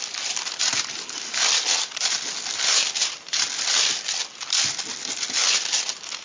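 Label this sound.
metal foil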